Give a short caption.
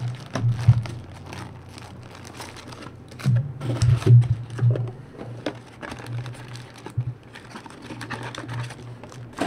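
Foil trading-card pack wrappers crinkling and tearing as packs are pulled from a Panini Contenders box and opened.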